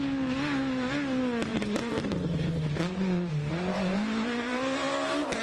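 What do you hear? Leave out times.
Rally car engines run hard on a special stage, revving and stepping through gear changes.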